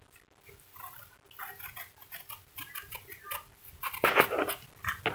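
Knife blade scraping the ridged skin off a bitter gourd: a run of short crackly scrapes, with two louder, longer strokes about three and a half and four and a half seconds in.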